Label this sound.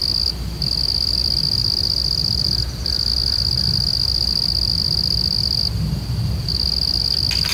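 cricket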